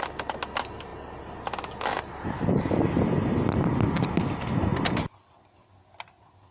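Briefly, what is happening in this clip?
Irregular plastic clicks and knocks with rustling handling noise in a car's interior.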